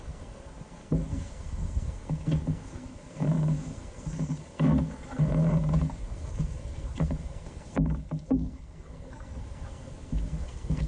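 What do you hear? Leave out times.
A Northstar Northwind 16 canoe being paddled, with irregular paddle strokes in the water and knocks of the paddle against the hull.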